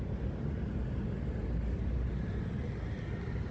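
Steady outdoor street noise: a low rumble of wind on the microphone mixed with road traffic.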